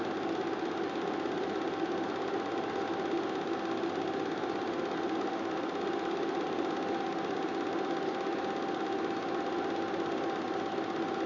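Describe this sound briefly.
Film projector running: a steady mechanical whirr with a thin, unchanging whine, unaffected by what the film shows.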